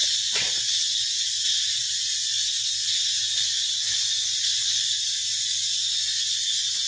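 Steady high-pitched drone of forest insects such as cicadas, with a short falling call about half a second in.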